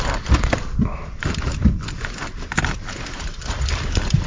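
Fishing reel cranked to bring in a hooked fish, giving a string of irregular sharp clicks over a low rumble.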